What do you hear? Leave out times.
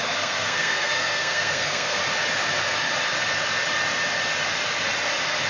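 Hair dryer blowing steadily on a wet Shetland sheepdog's coat after its bath, a constant rushing noise with a faint high whine.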